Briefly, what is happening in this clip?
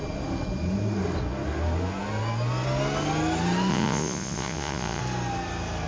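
Engine of a roughly 1000-horsepower Nissan March race car heard from inside the cabin, revving hard and falling back repeatedly as it is driven at speed. The pitch climbs several times, each climb ending in a sudden drop.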